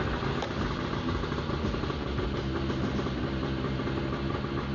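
1980 Yamaha Enticer 300 snowmobile's two-stroke engine idling steadily, just after being pull-started, running on fresh spark plugs.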